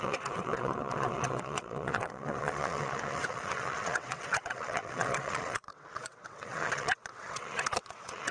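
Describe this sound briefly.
Fast-flowing floodwater rushing, with heavy rain and frequent crackles and knocks on the phone's microphone.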